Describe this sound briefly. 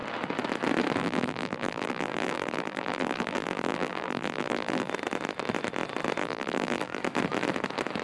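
Grand finale of a fireworks display: a dense, unbroken barrage of aerial shells bursting and crackling, so many reports at once that they run together with no pause.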